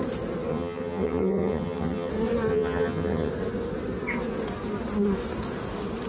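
Honeybees on an open hive frame buzzing in a steady hum, with a few brief louder buzzes.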